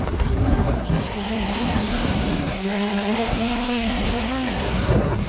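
DJI Phantom 2 quadcopter's four electric motors and propellers humming, heard from the camera on the drone itself. The pitch wavers up and down as the throttle changes, then dips sharply near the end before picking up again.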